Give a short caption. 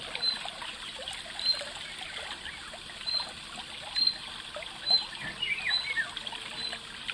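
Shallow stream trickling over stones.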